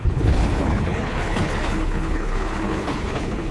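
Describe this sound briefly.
Spooky Halloween-style intro soundtrack.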